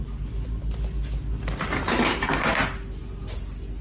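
A black audio signal cable being cut and its outer jacket stripped: a short cluster of sharp clicks and crackles between about two and three seconds in.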